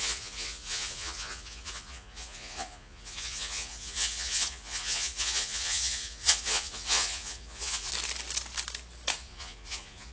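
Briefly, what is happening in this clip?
Plastic wrappers of 2019 Bowman Chrome baseball card boxes and packs being crumpled and torn open by hand.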